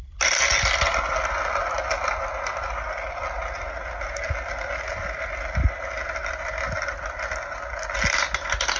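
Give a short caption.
Marbles rolling through a translucent plastic marble run.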